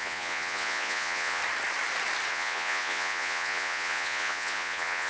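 Theatre audience applauding, starting abruptly and holding steady, easing slightly near the end.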